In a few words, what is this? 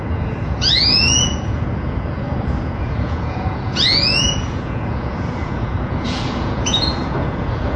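hybrid finch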